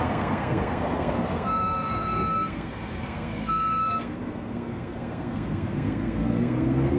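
Street traffic noise with a vehicle's reversing beeper giving two high, steady beeps, the first about one and a half seconds in and a shorter one about two seconds later, over a vehicle engine's rumble.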